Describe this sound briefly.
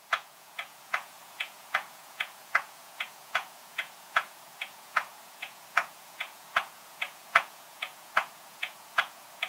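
Ticking of a roughly 100-year-old clock.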